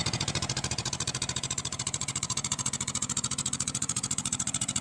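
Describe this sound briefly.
Rice combine harvester's diesel engine running steadily as the grain-loaded machine crawls on its tracks across a plank bridge over a ditch.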